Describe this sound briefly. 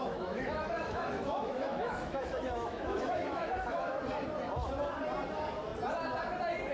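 Chatter of many overlapping voices in a large hall, with no one voice standing out, as spectators talk during a grappling match.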